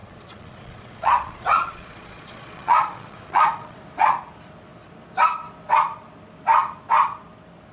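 A dog barking: nine short barks, some in quick pairs, spread over about six seconds.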